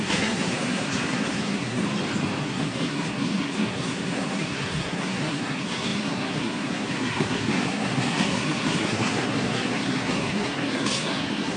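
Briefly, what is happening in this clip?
Norfolk Southern double-stack intermodal freight train rolling past: a steady rumble of steel wheels on the rails, with an occasional clack.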